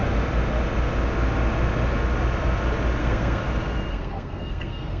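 Steady rumble of motor-vehicle traffic with a low, pulsing engine drone, dropping quieter and thinner about four seconds in.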